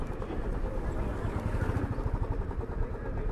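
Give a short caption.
Royal Enfield single-cylinder motorcycle engine running steadily at low speed, its even exhaust beat picked up by a helmet-mounted camera.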